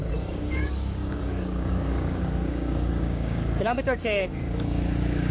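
Motorcycle engine running steadily while the bike rides up a sloping road, with a brief voice about three and a half seconds in.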